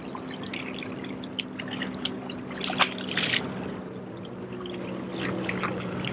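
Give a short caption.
Small waves washing and splashing against jetty rocks.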